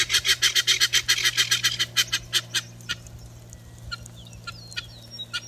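A mass of honeybees humming steadily inside a nuc box, heard through its screened vent. Over the hum, a fast run of sharp rasping pulses, about nine a second, fades away by about two and a half seconds in, and faint chirps follow near the end.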